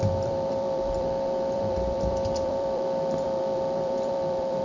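Steady electrical hum from the recording chain, with a few faint scattered clicks of a computer mouse.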